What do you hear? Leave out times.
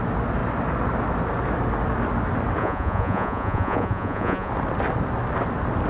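Steady low engine hum with wind noise on the microphone.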